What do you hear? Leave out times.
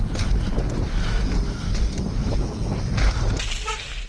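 Heavy wind buffeting on an action camera's microphone, with mountain bike tyres running over a dirt trail at speed.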